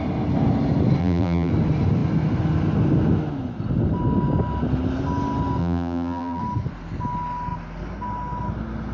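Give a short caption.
Wheel loader with a snow-plow blade.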